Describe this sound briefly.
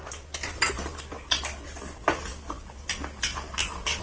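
Close-up eating sounds of hand-eaten biryani: irregular small wet clicks and smacks from chewing and from fingers working the rice on clay plates, over a steady low hum.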